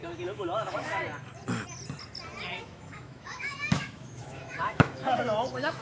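Young men's voices calling out on and around a volleyball court, with two sharp slaps of the volleyball being hit, about three and a half seconds in and again a second later; the second hit is the loudest sound.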